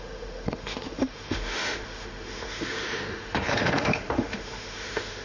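Argos Value dehumidifier's fan running with a steady whirr and a faint hum. Over it come handling noises: two sharp clicks about half a second in, then a cluster of plastic knocks and clatter around three and a half seconds in.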